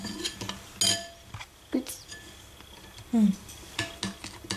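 Metal spoon stirring thick chocolate batter in a bowl, clinking against the bowl several times; the loudest clink comes about a second in.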